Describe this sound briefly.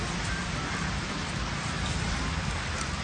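Steady street background: a low rumble of passing road traffic with an even noisy hiss over it.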